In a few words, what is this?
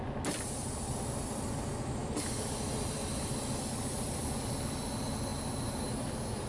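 truck engine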